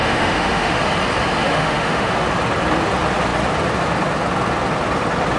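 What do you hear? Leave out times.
Outdoor street ambience with a steady traffic hum and faint voices.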